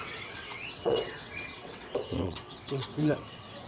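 Several caged songbirds chirping and calling at once, many short high chirps overlapping, with a couple of brief whistled notes about a second in.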